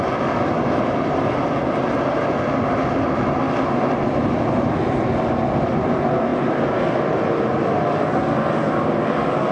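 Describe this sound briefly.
A pack of dirt-track race cars running at speed, many engines droning at once.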